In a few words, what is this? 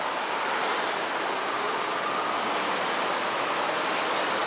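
rushing noise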